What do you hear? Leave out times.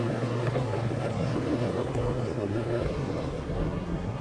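Jeep Cherokee engine idling steadily, heard from inside the cabin, with a few sharp knocks and clicks.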